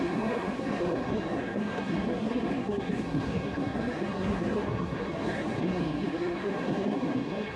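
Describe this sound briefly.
Freight train rolling past: steady rumble and clickety-clack of wheels over the rails, with a faint high steady whine running underneath.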